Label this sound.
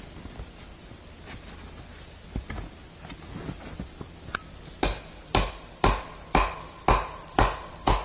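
wooden mallet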